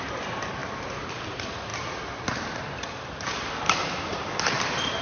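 Badminton rackets striking shuttlecocks: sharp cracks at irregular intervals from several courts, the loudest about four seconds in, over the steady background noise of a large sports hall.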